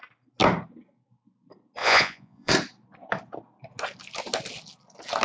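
Cardboard hobby boxes being handled: several sharp clacks and a scrape as a box is pulled off the stack, then lighter clicks and rustling of the box and packaging.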